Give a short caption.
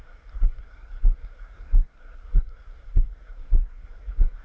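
Footsteps of someone walking on sand, picked up as dull low thumps through a body-worn GoPro action camera.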